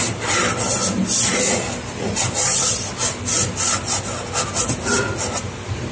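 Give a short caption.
Soft pastel sticks rubbed and scraped across paper in many short, faint, repeated strokes.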